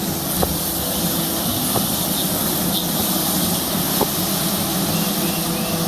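Bee smoker puffing smoke over the open frames of a honey bee hive: a steady hiss with a few soft clicks, over the hum of the bees.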